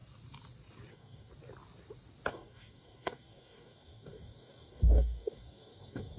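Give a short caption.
Steady high-pitched chorus of crickets and other insects.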